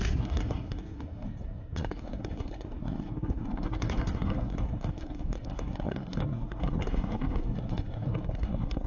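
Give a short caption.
Fireworks display: a continuous barrage of bangs and crackling from many shells bursting at once.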